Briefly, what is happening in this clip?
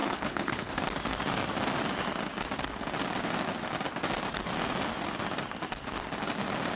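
Fireworks display.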